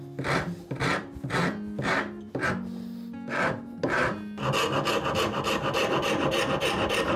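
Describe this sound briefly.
Rasp and file strokes across a zebrawood plane-tote blank clamped in a vise.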